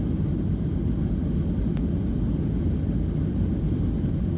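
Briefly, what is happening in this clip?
Steady low rumble of a Ryanair Boeing 737 heard inside the passenger cabin as the jet moves along the ground: engine noise and rolling noise at an even level, with no rise or fall.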